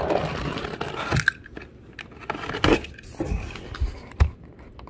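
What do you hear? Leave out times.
Box cutter slitting clear packing tape on a cardboard box, with irregular scraping, crinkling and clicks as the cardboard flaps are handled and pulled open.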